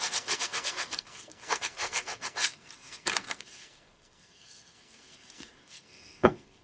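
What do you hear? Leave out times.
Hickory axe handle being abraded by hand with quick back-and-forth strokes in three spells with short pauses, shaping its top end to fit the axe head's eye.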